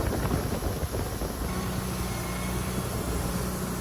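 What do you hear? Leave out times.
Wood-Mizer LT40 portable band sawmill running, its engine going steadily.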